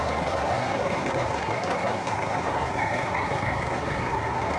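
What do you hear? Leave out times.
Volkswagen Taro 2.4 D diesel engine cranked cold without glow-plug preheating.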